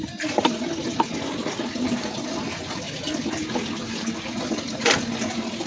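A knife chops once on a cutting board, then water runs steadily, with one sharp clack about four and a half seconds in.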